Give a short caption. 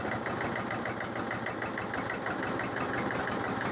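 The International BD-264 four-cylinder diesel of a Drott 100 loader running just after a cold start, warming up with a rapid, even beat.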